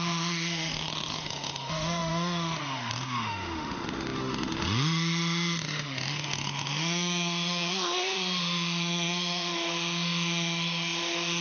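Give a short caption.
Rovan Baja 5T's 32cc two-stroke petrol engine running.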